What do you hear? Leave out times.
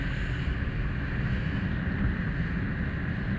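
Motorboat running at speed over open water: wind buffeting the microphone over the motor and rushing water.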